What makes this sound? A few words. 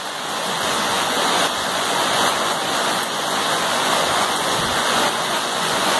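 rain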